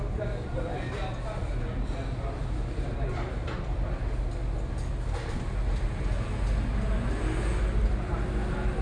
萬華夜市, Wanhua District, Taipei City - in the restaurant